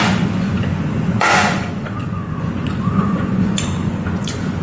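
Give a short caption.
Metal fork striking a plate.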